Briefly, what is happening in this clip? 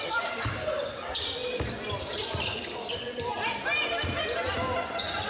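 Basketball bouncing on a hardwood court during live play, with voices of players and spectators in a large sports hall.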